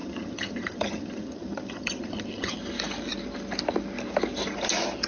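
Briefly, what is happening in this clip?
Close-up eating sounds: a person chewing rice and side dishes with the bowl held at the mouth, with irregular sharp clicks of chopsticks against the bowl. A faint steady hum runs underneath.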